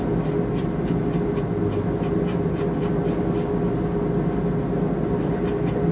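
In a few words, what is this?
paintbrush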